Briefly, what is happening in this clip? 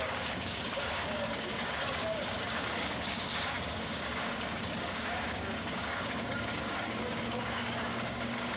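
Drag-racing engines run loudly at the starting line.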